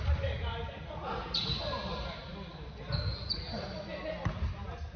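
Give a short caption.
A basketball bouncing on a hardwood gym floor, with irregular sharp knocks, mixed with players' shouts and voices echoing in the large gym.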